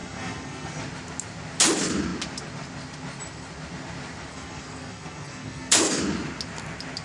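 Two shots from a Beretta 92 FS 9 mm pistol, about four seconds apart, each echoing briefly in an indoor range. A light metallic tinkle follows each shot, over a steady background hum.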